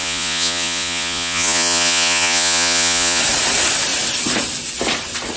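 Egg frying in a small nonstick pan on an electric coil burner: a steady sizzle that swells about one and a half seconds in and dies down near the end, with a couple of light knocks.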